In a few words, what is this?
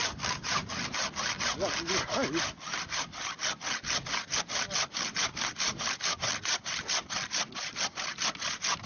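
saw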